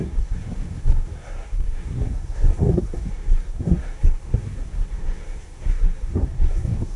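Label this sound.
footsteps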